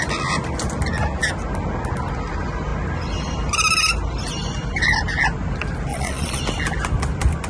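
Rainbow lorikeets giving short screeching calls, the loudest about four seconds in, while bathing and splashing in a shallow plastic tub of water, with light splashes and drips throughout.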